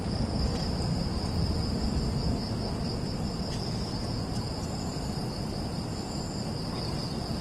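Crickets chirring at night in a faint, steady, high-pitched drone.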